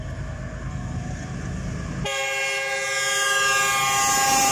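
The Karachi Express's Pakistan Railways diesel locomotive approaches with a low rumble that grows louder. About two seconds in, its horn sounds a steady chord of several tones and holds it.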